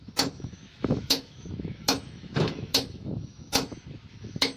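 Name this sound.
sledgehammer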